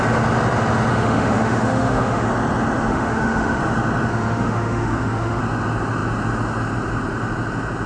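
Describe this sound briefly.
Caterpillar wheel tractor-scraper's diesel engine running hard as the machine drives close past.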